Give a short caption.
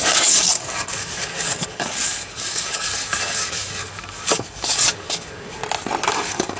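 Blue origami paper being folded and creased by hand, rustling and crinkling in irregular short bursts.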